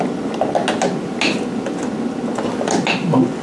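A few scattered light metal clicks and taps from pliers working at a tight roll pin in an LT77 gearbox's selector housing.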